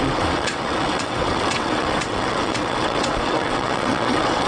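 Sharp metal clicks about twice a second from a hand tool worked on the wheel of a wheel loader during a tyre change, stopping about three seconds in, over a steady engine-like drone.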